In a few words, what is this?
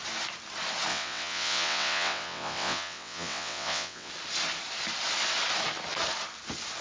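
sponge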